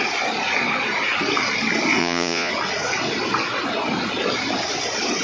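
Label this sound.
fountain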